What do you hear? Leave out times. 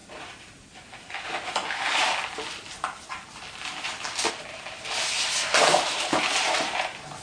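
Large sheets of paper rustling and crinkling as a page of an oversized booklet is turned and the booklet is handled and turned over, with a few sharp taps and knocks against the wooden floor.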